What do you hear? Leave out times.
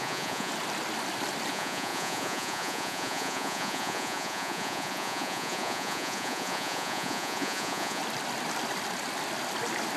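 Shallow, rocky river flowing over stones: a steady rush of running water.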